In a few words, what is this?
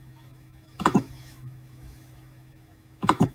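computer mouse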